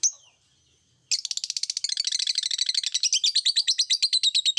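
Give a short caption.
A caged lovebird calling.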